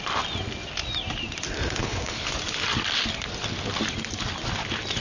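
Outdoor ambience with scattered sharp clicks and ticks, and a few short bird chirps.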